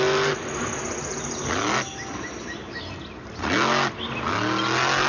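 Blue Thunder monster truck's supercharged V8 engine revving hard, its pitch sweeping up and falling back about four times.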